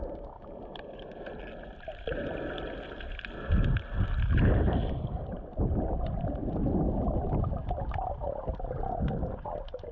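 Muffled underwater sound picked up by a camera held below the surface while snorkeling: water rushing and gurgling with low surges, and a steady high tone that stops about halfway through.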